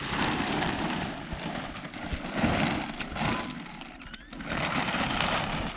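Clear plastic sheeting rustling and crackling as it is handled, in three swells of about a second each, with a few light clicks.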